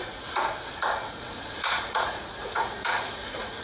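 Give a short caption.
Two duct-tape-wrapped PVC pipe sticks tapped against each other.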